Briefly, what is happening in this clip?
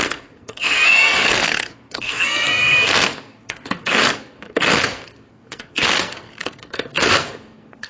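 Cordless brushless impact wrench running lug nuts onto the wheel studs in a series of bursts. The first few bursts are longer, with a whine that rises as the motor spins up. The later ones are short blips as each nut is snugged down.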